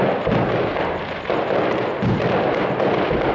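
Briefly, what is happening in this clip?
Aerial fireworks display going off in a continuous barrage of bangs and crackle, the bursts following one another closely without a break.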